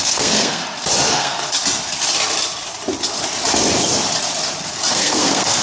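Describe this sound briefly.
Steel plate armour clanking as two armoured fighters spar, with an irregular run of metallic knocks and clashes from blows of swords on armour and shield.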